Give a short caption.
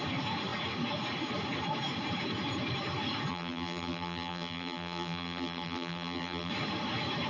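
Flexwing microlight trike in steady cruise: the even drone of its engine and pusher propeller mixed with a rush of airflow.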